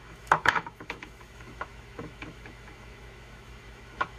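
Metal parts of a vintage Ocean City Brigantine reel and a screwdriver clicking and knocking as they are handled on a wooden workbench during disassembly: a sharp click just after the start, a louder cluster of clicks around one second, lighter taps after, and one more click near the end, over a steady low hum.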